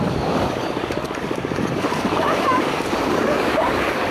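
Wind rushing over the microphone, mixed with the steady wash of sea surf.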